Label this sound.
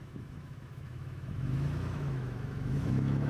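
SUV engine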